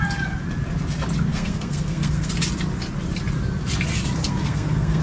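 Scattered small clicks and taps of people eating by hand from a shared table, over a low steady background hum.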